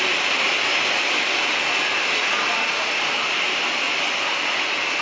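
Rotary glass-bottle filling machine running: a steady, loud hiss and whir of machinery, even throughout, with no separate knocks or clinks standing out.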